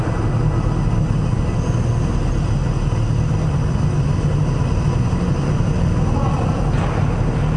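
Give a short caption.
Kawasaki Z900RS's inline-four engine running steadily at low speed, a continuous low drone.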